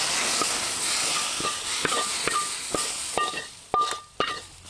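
A steel wok of hot toasted bits is scraped out into a pot of boiling soup with a loud hiss. Then a metal spatula taps the rim of the steel pan about seven times, each tap ringing briefly.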